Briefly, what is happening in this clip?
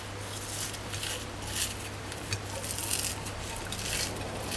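A knife scraping and clicking against a china plate as the skin is peeled off a piece of salt codfish, in irregular strokes.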